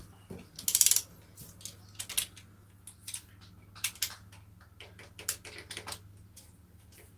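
Socket ratchet clicking as it is worked on the cylinder head bolts of a Ford 351 Windsor V8 marine engine: a fast rattling run of pawl clicks about a second in, then scattered short clicks on the back-swings.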